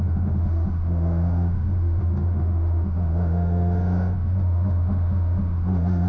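Car engine and worn-out, damaged exhaust droning loudly while driving, heard from inside the cabin: a steady low drone with a higher droning tone that swells in four times. The exhaust's internal baffle has shifted out of place, which the driver blames for the excessive noise.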